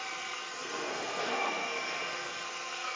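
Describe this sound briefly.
Norton 8" x 24" hydraulic surface grinder running idle, its motors giving a steady, many-toned electric hum-whine. Four brief louder swells of noise rise over it.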